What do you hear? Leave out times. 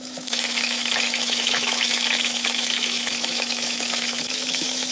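Dumplings shallow-frying in hot oil in a pan.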